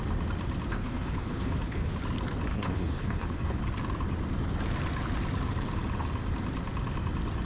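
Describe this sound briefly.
Small boat's outboard motor idling in neutral, a steady low hum, with a couple of brief light knocks.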